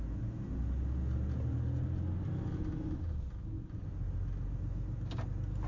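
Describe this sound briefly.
Volvo FM 340 truck's diesel engine running while driving, heard from inside the cab.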